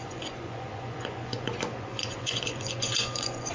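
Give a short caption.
Hands fitting small metal and plastic parts into a model engine kit's plastic base: scattered clicks, taps and light metallic clinks as a metal push-button switch is seated and wires are routed.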